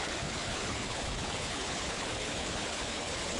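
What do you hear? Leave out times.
Rushing white water of a rocky mountain stream: a steady, unbroken rush, deepest in the low end.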